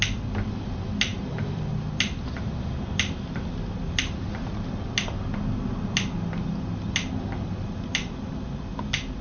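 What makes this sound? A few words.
pump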